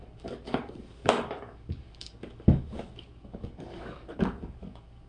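Trading cards and a lidded deck box being handled: a handful of separate taps and knocks as the cards go in, the lid is shut and the box is set on the table, the loudest knock near the end.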